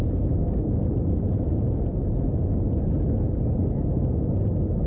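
Steady low rumble of cabin noise inside an Airbus A321neo rolling on the ground: engines at low power and the aircraft trundling over the pavement, with no rise in engine pitch.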